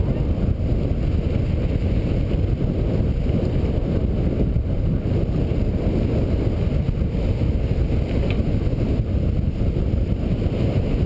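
Steady rush of wind buffeting an on-bike camera's microphone while a cyclocross racer rides at speed in a pack, mixed with the rolling noise of bicycle tyres on pavement.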